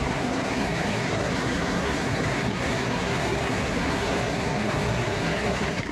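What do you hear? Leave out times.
Fast-flowing stream water rushing over rocks.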